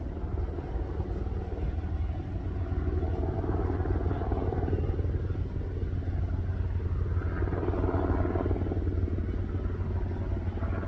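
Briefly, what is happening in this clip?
Military utility helicopter approaching in flight: a steady low rotor and turbine rumble that grows louder as it comes closer.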